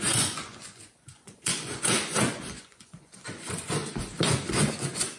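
Utility knife slicing through the duct tape and cardboard of a parcel, in short, irregular strokes.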